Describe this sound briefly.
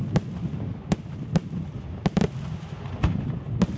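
Daytime fireworks display: aerial shells bursting overhead in a barrage of sharp bangs over a continuous low rumble.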